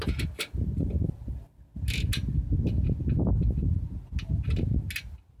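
Small metal clicks and clinks as a steel bracket is set over the seat-mount bolts and fasteners are fitted to it, over an uneven low rumble.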